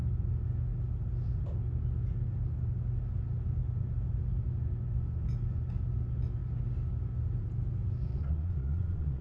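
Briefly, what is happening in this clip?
Steady low rumble of room tone, with a faint steady high tone above it and a few faint scattered knocks.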